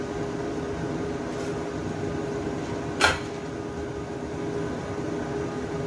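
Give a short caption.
Metal cookware clinking a handful of times: a spoon set down, a glass lid put on a steel wok, a stock-pot lid handled, each a short sharp clink. Under them, a steady mechanical hum from a kitchen appliance or fan.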